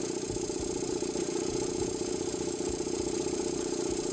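RolAir 5715K17 electric belt-driven air compressor running steadily just after a cold start. The pump pulses evenly under a steady high hiss, and it runs with its cold-start valve and tank opened so it starts without back pressure.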